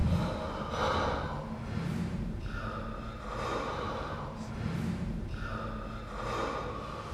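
A person breathing hard, short loud breaths in and out, roughly one a second.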